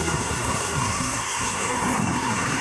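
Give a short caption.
Steady engine and road noise from a vehicle driving along a road.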